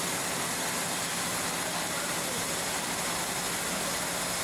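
Polishing machine running steadily, a metal pressure-cooker part spinning on its spindle: an even whir with a faint low hum.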